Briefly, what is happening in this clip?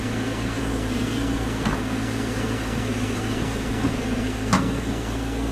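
Caterpillar backhoe loader's diesel engine running steadily as the backhoe arm works. Its note dips briefly several times as it takes load, with scattered sharp clanks from the bucket and linkage.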